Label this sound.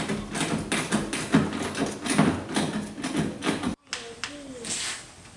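wrench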